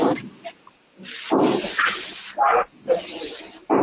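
A dog barking a few times, short separate barks with pauses between them.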